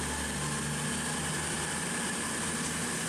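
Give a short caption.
Two coupled Class 220 Voyager diesel-electric units pulling out.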